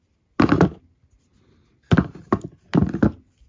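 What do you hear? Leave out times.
Handmade moth figures knocked and rubbed against each other and a hard tabletop.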